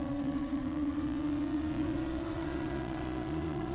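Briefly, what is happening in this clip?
2007 Suzuki GSX-R600's inline-four engine running at high revs while riding.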